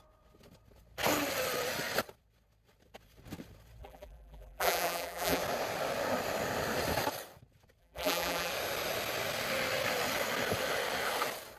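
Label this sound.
electric saw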